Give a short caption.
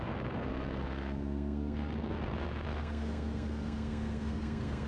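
Motorcycle engine running under way, its pitch rising and falling through the bends.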